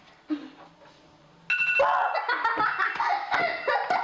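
Girls laughing, with a phone timer alarm sounding as a steady two-tone beeping from about two seconds in: the 30-second countdown has run out.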